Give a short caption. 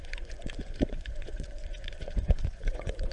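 Muffled underwater sound picked up by a GoPro in its waterproof housing: water gurgling and sloshing over a steady low rumble, with many scattered clicks and knocks.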